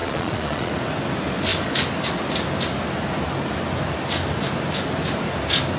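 Small scissors snipping through the lace ear tab of a lace-front wig: two runs of short, crisp snips, the first about one and a half seconds in and the second, slightly louder, near the end.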